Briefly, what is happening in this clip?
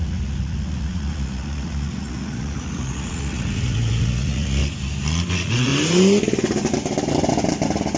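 Car engines revving as cars drive off one after another.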